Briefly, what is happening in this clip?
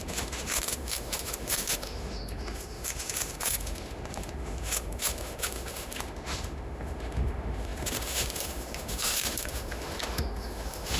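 Shiba Inu biting and chewing bamboo grass leaves: faint, scattered crisp crunches and tearing snaps as the dry leaves are bitten and pulled.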